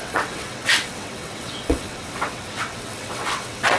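Scattered handling noises at a workbench: a handful of short, irregular clicks and rustles, with one duller thump about two seconds in.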